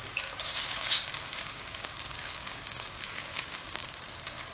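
Glass noodles and prawns sizzling and crackling in a hot clay pot as they steam in a little marinade, with a few louder crackles about a second in.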